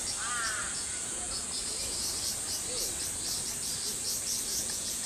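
Insects chirping: a steady high-pitched buzz with short chirps repeating about four times a second from about half a second in. A brief call and faint distant voices sound underneath.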